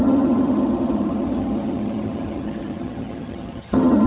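A gong rings with a deep, steady tone and slowly fades. It is struck again at the very end.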